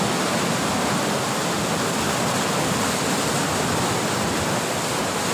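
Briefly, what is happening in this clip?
Sea surf breaking and washing over a rocky shore: a steady, loud rushing noise with no break.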